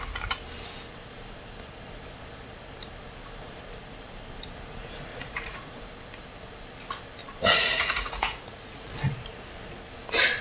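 A cat crunching food, faint, in a few short spells, the loudest about seven and a half seconds in, with faint scattered mouse clicks between.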